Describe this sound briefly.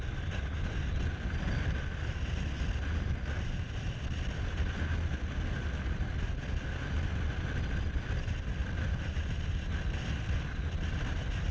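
Cruiser motorcycle engine running steadily at road-cruising speed, heard from the rider's seat, with a constant low rumble and no change in pace.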